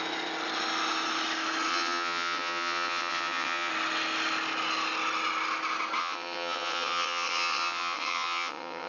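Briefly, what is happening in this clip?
Woodworking band saw running with a steady hum while its blade cuts a curved line through a thick block of wood.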